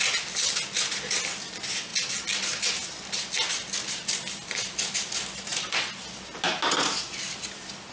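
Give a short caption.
Scissors snipping through sheets of paper, with paper rustling and crinkling as it is turned and handled.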